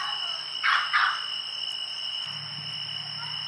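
Steady high-pitched trilling of night insects such as crickets. Two short, louder sounds come close together a little over half a second in, with a few faint falling chirps around them.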